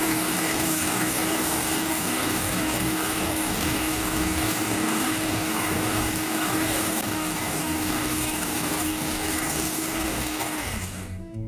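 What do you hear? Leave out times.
Electric hand mixer running steadily at medium speed, its beaters whisking egg whites into stiff meringue. The motor hum holds one steady pitch.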